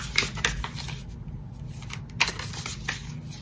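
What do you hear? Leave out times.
Oracle card deck being shuffled by hand: soft, irregular flicks and clicks of the cards.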